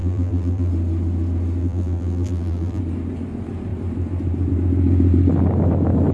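A tugboat's diesel engine drones steadily with a low hum. About five seconds in, a louder rushing noise joins it.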